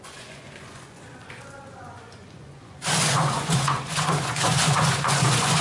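Mice scrabbling and rustling over loose plastic pellets inside a clear plastic bucket trap. It is faint at first, then about three seconds in turns suddenly into a loud, dense scratching and rattling close to the microphone.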